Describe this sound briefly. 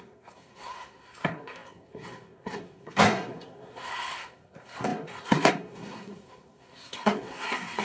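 Steel Arctic V-plow blade clanking and scraping as it is levered up with an ice scraper and shifted onto wooden caster dollies: a run of irregular knocks and scrapes.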